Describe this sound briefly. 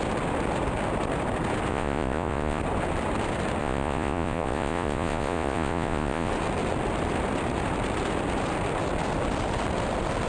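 Electric passenger train running at speed, heard at an open window: a loud, steady rush of wind and wheel-on-rail noise, with no clear rhythm and no change in pitch or level.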